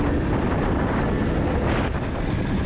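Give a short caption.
Dirt bike engine running steadily under way, heard from the rider's own bike, with wind noise on the microphone.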